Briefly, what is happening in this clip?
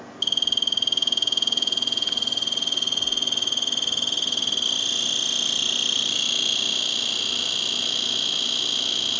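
Klein Tools CL1000 clamp meter's non-contact voltage tester: a short beep as its button is pressed.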